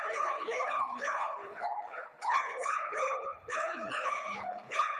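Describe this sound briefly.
Several kennelled shelter dogs barking and yipping at once, their barks overlapping without a break.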